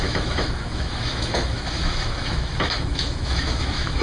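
Hands squeezing a raw apple wrapped in a rag, giving a few short faint cracks over a low steady background.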